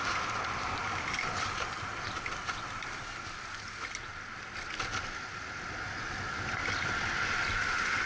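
Bicycle rolling along a concrete sidewalk: a steady rolling whir with scattered clicks and knocks from bumps and rattling parts, quieter in the middle and growing louder toward the end.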